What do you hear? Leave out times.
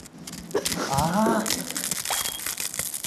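Close-miked rustling and crinkling with many small crackles, an ASMR sound of a snack being handled.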